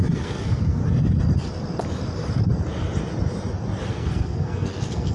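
Outdoor background ambience: a low, uneven rumble with one short click about one and a half seconds in.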